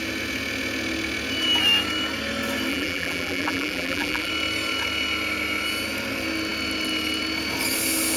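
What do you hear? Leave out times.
Radio-controlled scale model Hitachi Zaxis 870 LCH excavator working, its drive making a steady electric whine with a pulsing hum and shifts in pitch as the boom and bucket move.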